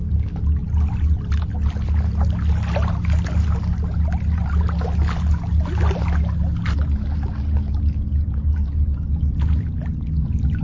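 Small waves lapping and splashing, in irregular little splashes, over a low steady drone.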